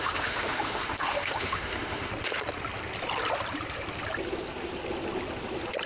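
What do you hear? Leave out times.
Water sloshing and splashing in a shallow stream as someone wades and gropes in the water with their hands.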